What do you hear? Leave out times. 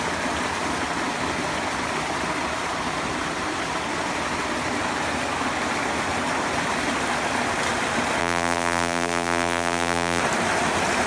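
Small rocky waterfall: water pouring over rocks and splashing into a stream pool with a steady rushing hiss.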